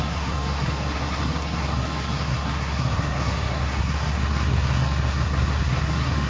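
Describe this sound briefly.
RAM 3500 pickup engine running steadily at idle while the truck moves slowly.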